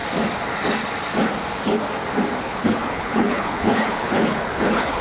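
Steam locomotive working hard as it pulls an excursion train away, its exhaust beating about twice a second over a steady hiss of steam.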